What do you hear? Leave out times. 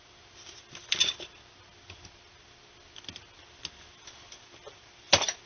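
Capacitive discharge spot welder firing through its hand-held copper electrodes onto the tab of an 18650 lithium cell.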